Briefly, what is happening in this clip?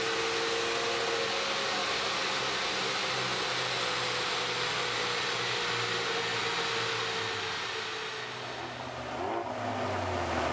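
Ford Focus RS Mk3's turbocharged 2.3-litre four-cylinder with a Milltek sport exhaust, run on a chassis dyno. First it runs hard under a loud rush of air from the dyno's cooling blower.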